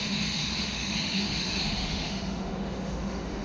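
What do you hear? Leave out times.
Steady rumbling noise with a low hum, vehicle-like, under a high repeating insect trill.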